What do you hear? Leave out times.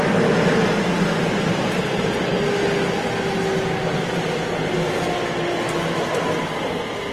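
Running noise heard from inside a JR West 321 series electric train with a Hitachi IGBT VVVF inverter.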